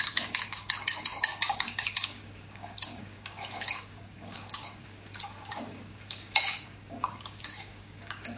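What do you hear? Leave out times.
A metal utensil beating eggs and milk in a ceramic bowl, clicking against the bowl's sides with each stroke.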